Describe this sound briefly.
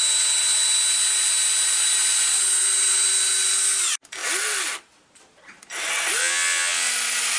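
Cordless drill boring into the side of a wooden door frame, in three runs.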